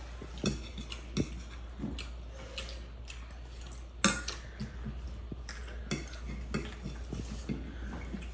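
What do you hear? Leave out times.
Spoons and dishes clinking as people eat: scattered light taps and clicks.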